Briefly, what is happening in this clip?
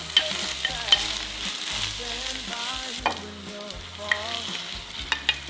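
Minced meat and onion sizzling on low heat in an earthenware pot while being stir-fried with a spoon, which clicks and scrapes against the pot several times.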